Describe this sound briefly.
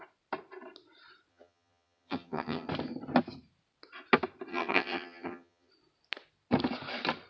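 Handling noise: knocks and rustles in about seven short bursts, with dead silence between them.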